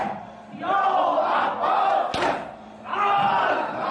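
A crowd of men chanting a mourning lament together in short repeated phrases, with two sharp slaps of sineh-zani chest-beating: one at the start and one about two and a half seconds in.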